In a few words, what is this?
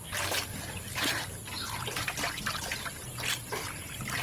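pouring water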